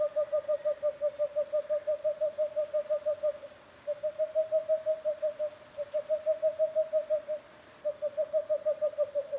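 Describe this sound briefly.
Owl calls: two short, higher calls.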